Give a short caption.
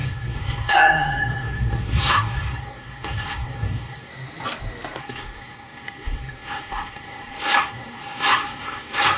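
Metal kitchen utensils and cookware clinking.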